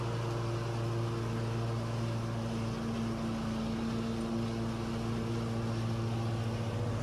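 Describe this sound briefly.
Gravely 52-inch zero-turn riding mower running with its blades engaged, mowing tall grass.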